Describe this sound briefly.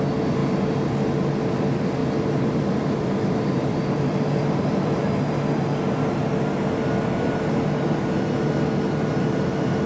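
Steady cabin noise of a Boeing 767 airliner on approach, its jet engines and the airflow heard from a window seat over the wing: a constant drone with a low hum and a faint high whine that comes and goes.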